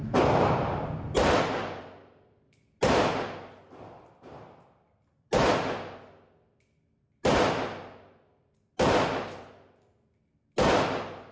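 Rifle shots of 7.62x39mm rounds fired at a body armor plate, each crack ringing on and dying away in the hall of an indoor range. The shots come singly, one to two seconds apart.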